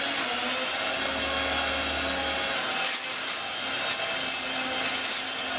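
Cardboard and plastic air-cushion packing rubbing and rustling as they are handled inside a shipping box, a steady scraping noise.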